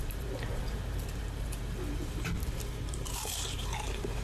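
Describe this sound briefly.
Close-miked eating sounds of cheese tteokbokki and fried snacks: chewing and biting with sharp mouth clicks and occasional crunches.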